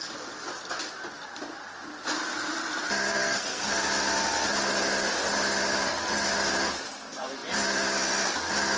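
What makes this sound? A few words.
sewing machine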